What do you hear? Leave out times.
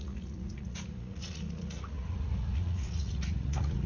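Lemon juice dripping and splashing into a bowl of water as a half lemon is squeezed over it: a few separate drips and small splashes. A steady low hum runs underneath.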